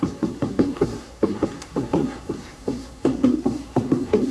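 Dry-erase marker writing on a whiteboard: a quick, uneven run of short taps and strokes as figures are written out, stopping shortly before the end.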